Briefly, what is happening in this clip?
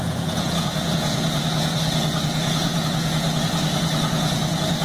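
Chevrolet 327 small-block V8 in a 1929 Ford Model A roadster truck firing up, running on a freshly fitted 50,000-volt ignition coil.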